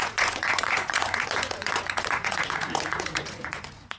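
Applause from a small group, the claps thinning out and getting quieter, then cutting off abruptly about four seconds in.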